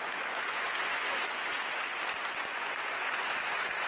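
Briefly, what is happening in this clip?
Audience applauding.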